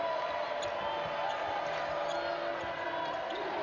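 A basketball being dribbled on a hardwood court, repeated sharp bounces over the steady noise of an arena crowd.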